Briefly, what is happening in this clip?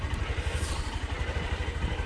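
Honda SP 125's 124 cc single-cylinder engine running at low speed, a steady rapid low pulsing.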